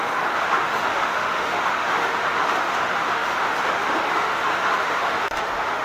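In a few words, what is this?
rain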